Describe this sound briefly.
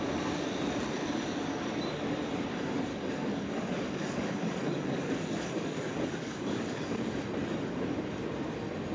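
Freight train's tank cars and boxcars rolling past close by: a steady rumble of steel wheels on the rails, with rhythmic clicking as wheels cross rail joints.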